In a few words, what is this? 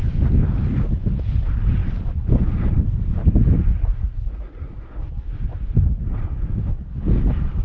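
wind noise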